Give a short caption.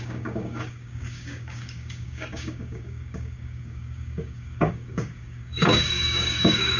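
Cordless drill driving a screw down through the 3D-printed plastic top of a bat house into the post. After a few faint handling clicks.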